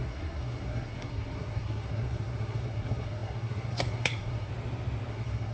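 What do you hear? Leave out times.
Ceiling fan pull-chain switch clicking.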